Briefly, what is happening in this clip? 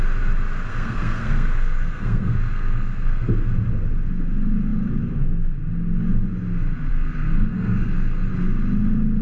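A 4x4's engine running as the vehicle drives a sandy dirt trail, its pitch rising and falling as it speeds up and eases off, over a steady rush of wind and tyre and road rumble picked up on the hood.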